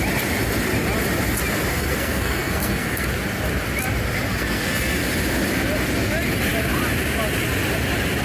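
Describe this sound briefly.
Indistinct chatter of people walking and standing nearby, over a steady low rumble.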